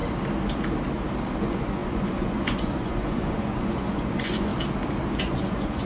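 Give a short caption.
Close eating sounds.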